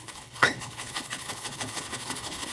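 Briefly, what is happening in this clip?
Large Frank Shave shaving brush whisked rapidly in a ceramic bowl, building lather from shaving soap.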